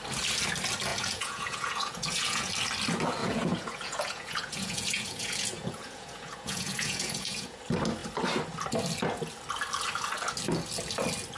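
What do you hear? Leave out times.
Kitchen tap running into a stainless steel sink as plastic feeders are rinsed under it, with scattered knocks of plastic against the sink.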